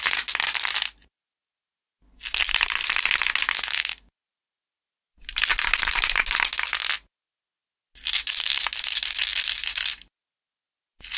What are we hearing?
Spray Paint Shake
Multiple shaking spray paint can with rattle
spray-can, paint, can, spray, shake, shaking, aerosol, SprayPaint, rattle, spraycan